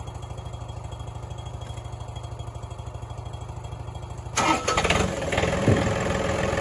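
Tractor engine turning over on the starter with a steady low pulsing, then catching about four and a half seconds in and running loud and steady.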